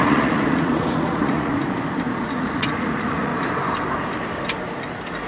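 City street traffic noise: cars passing in a steady wash of sound, with a few sharp clicks, the loudest just after the start.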